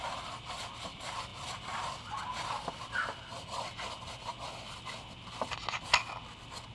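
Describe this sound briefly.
Stiff tire brush scrubbing a soapy ATV tire sidewall in a run of rough, uneven scraping strokes.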